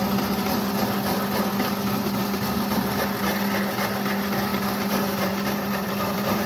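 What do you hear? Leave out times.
Small metal lathe running steadily with a constant hum, spinning a home-made rotary grater drum while carrot is pressed against its blades, with a continuous grating scrape over the motor.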